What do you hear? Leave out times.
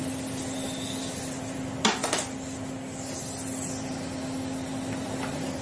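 A steady machine hum with occasional sharp metal clicks and knocks from hand tools worked around a refrigerator's compressor and copper pipes.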